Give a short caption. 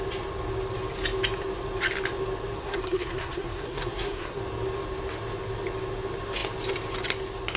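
A steady hum with a held tone, under scattered light taps and clicks as a thin wooden veneer is handled and pressed against a heated bending iron.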